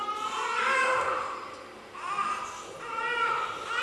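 A small child babbling and calling out in a high voice, in several short phrases.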